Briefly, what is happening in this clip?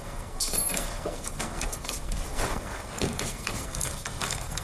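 Screwdriver working the terminal screws of an electrical receptacle, with scattered small clicks, ticks and scrapes of metal and wire being handled.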